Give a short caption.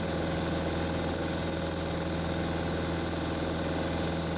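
Cabin noise of a Grumman AA-5A Cheetah in flight: its four-cylinder Lycoming piston engine and propeller running as a steady drone.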